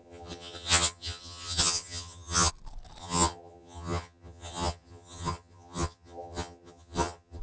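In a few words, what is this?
chewing chips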